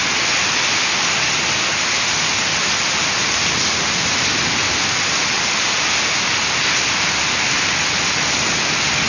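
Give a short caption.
Heavy rain pouring down and splashing on paved ground, steady and unbroken.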